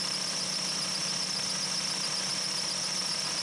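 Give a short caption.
Compressed air hissing steadily through an inflator chuck into a Jeep tire, with a high whistle over the hiss. Underneath, a steady low hum from the engine, held at about 2,000 RPM to drive the onboard air compressor, a converted Sanden A/C compressor.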